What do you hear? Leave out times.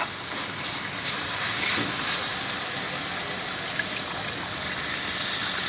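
Spiced onion-tomato masala sizzling in a metal kadai while a metal spatula stirs and scrapes it, with many sharp clicks of the spatula striking the pan. Later on the clicks thin out and the sizzle goes on steadily.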